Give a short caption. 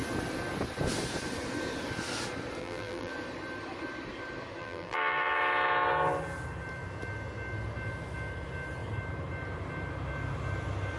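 Metra commuter train sounds.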